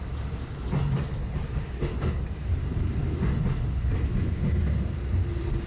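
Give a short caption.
Commuter electric train heard from inside the car, running over the rails with a low rumble and clicks over the rail joints.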